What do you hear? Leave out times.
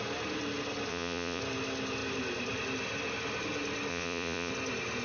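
Hyundai Atoz engine idling just after a cold start, with a 'tek-tek' ticking from the front of the engine. The owner suspects a dry fan belt or the timing belt tensioner and its bearing.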